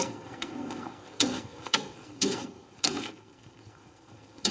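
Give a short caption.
Metal spatula scraping and stirring in a steel wok of greens simmering in a little water: about a dozen irregular strokes, over a faint steady sizzle.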